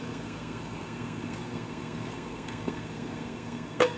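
Steady low mechanical hum in the background, and about four seconds in a single sharp click as a pellet is pressed into the Crosman 760's five-shot pellet clip.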